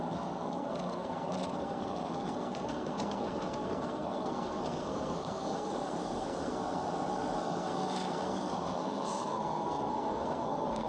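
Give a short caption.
Home-built 5-inch gauge ride-on model of a MaK 1200 diesel locomotive running steadily along garden railway track: the even running noise of its drive and its wheels on the rails, with a few faint clicks.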